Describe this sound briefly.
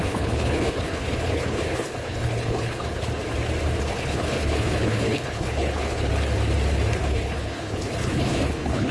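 Steady heavy rain falling on a tiled roof, a dense even hiss with no breaks. A low rumble rises and falls underneath.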